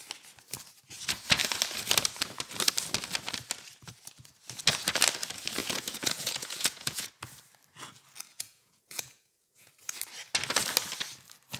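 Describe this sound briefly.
Paper book pages being flipped and turned fast and roughly, a dense crackling rustle of paper in bursts with a few brief pauses.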